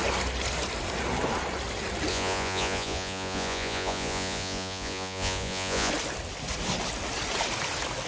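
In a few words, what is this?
water splashing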